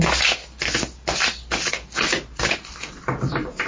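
A deck of tarot cards shuffled by hand, soft papery strokes of card on card repeating about two to three times a second.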